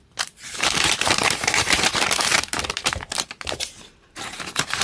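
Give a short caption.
Small kraft paper bags and cellophane-sleeved pins crinkling and rustling as they are handled, opened and folded shut. The sound comes in bursts broken by a few short pauses.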